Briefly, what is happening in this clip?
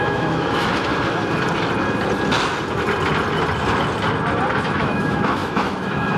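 A railway depot transfer table (traverser) running as it carries a railcar sideways: a steady electric whine with a few short clunks, over crowd chatter.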